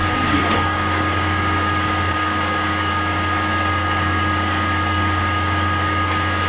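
Steady electrical hum with faint hiss and a few thin steady tones on a phone line while the call is on hold, waiting to be transferred to another department.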